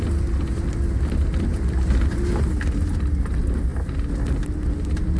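Engine and road noise of a vehicle driving on a rough dirt track, heard inside the cabin: a steady low rumble with a wavering drone above it and scattered knocks and rattles.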